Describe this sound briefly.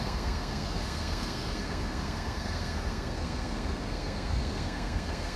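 Steady outdoor city background noise: an even low rumble under a continuous hiss, with no distinct knocks or tool sounds.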